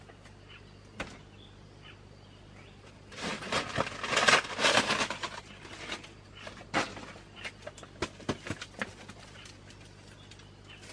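Dry cane strips and a woven bamboo basket being handled. About three seconds in comes a dense rustling and crackling that lasts roughly two seconds, then scattered light clicks and taps.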